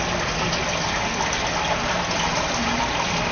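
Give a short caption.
Steady trickling and splashing of water in a home fish tank.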